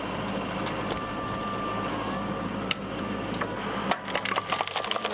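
LS XR4040 compact tractor's engine running steadily, with a steady high whine joining about a second in, as its tractor-mounted hydraulic log splitter forces a log apart on the wedge. About four seconds in, a rapid run of sharp cracks and snaps comes in as a fresh round of wood fibres tear apart on the splitter.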